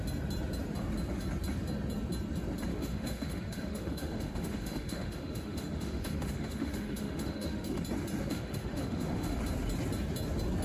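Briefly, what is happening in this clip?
Freight cars of a Union Pacific mixed freight train rolling past close by. Steel wheels on rail make a steady, loud rumble and rattle.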